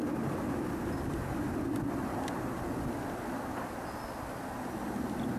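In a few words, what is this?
jet aircraft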